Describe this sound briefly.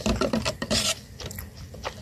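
A person eating close to the microphone: soft chewing with scattered sharp clicks and knocks of utensils and food containers, a few of them louder.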